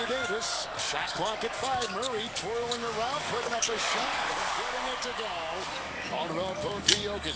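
Basketball dribbled on a hardwood arena court, a run of short sharp bounces, over steady arena crowd noise, heard as game-broadcast audio.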